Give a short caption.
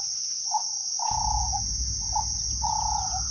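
A steady high-pitched insect trill.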